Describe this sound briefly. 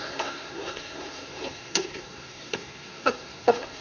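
A spatula stirring chicken pieces in stock in a nonstick frying pan, with scattered scrapes and knocks against the pan.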